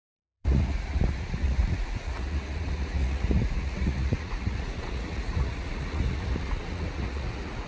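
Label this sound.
wind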